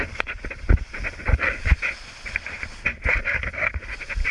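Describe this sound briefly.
Skis hissing and scraping over soft spring snow on a run down.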